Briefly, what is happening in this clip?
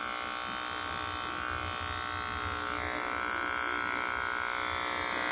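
Electric pet clipper running steadily with an even buzz as it trims a poodle puppy's fur.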